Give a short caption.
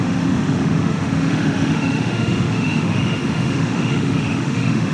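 Steady low rumble of city traffic heard from high above the streets.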